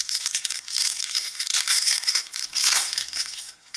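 Foil wrapper of a 2016-17 Totally Certified basketball card pack crinkling and tearing as it is ripped open by hand: a dense run of crackles, with the loudest rips about two and three seconds in.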